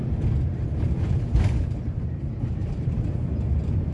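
Steady low rumble of a vehicle driving, heard from inside the cabin, with a brief louder rush about one and a half seconds in.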